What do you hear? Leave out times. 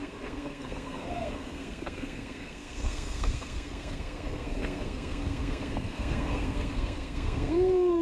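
Mountain bike rolling over leaf-covered dirt singletrack: steady tyre and trail rumble with a constant hum.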